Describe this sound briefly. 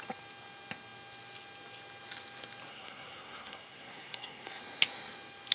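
Light clicks and taps of a small RC crawler axle housing, its screws and a hex driver being handled and worked apart by hand, with a faint steady electrical hum underneath.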